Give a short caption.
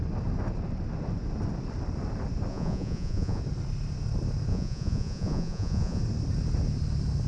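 Wind buffeting the microphone on a Suzuki Gixxer 155 under way, over the steady drone of its single-cylinder engine. Tyres rattle over a rough gravel surface, with frequent small knocks and jolts.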